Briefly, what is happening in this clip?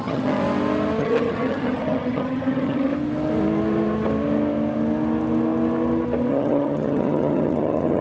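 Twin-turbo VR38 V6, stroked to 4.1 L, in a Toyota 86 drag car.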